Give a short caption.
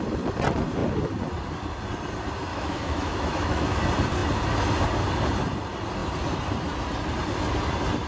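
Freight train of open box wagons rolling past close by: a steady rumble of steel wheels on the rails, with a few sharp clicks and knocks as the wheels run over the track.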